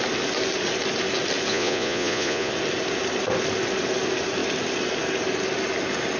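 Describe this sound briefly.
Mixed greens sizzling in a nonstick frying pan: a steady crackling hiss with small pops, over a faint steady hum.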